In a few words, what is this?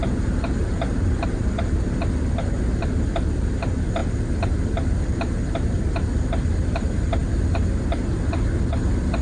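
turn signal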